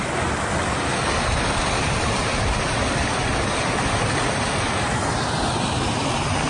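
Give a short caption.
Small waterfall splashing into a stream, heard as a steady, even rushing noise.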